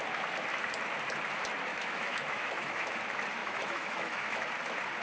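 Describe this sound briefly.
Theatre audience applauding steadily: the ovation of a curtain call.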